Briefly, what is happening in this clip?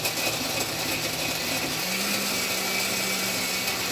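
Countertop blender running on a load of fruit and orange juice for the first blend of a smoothie.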